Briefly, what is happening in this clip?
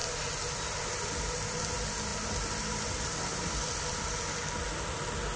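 Meat patties sizzling on a hot grill: a steady hiss with a faint machine hum underneath.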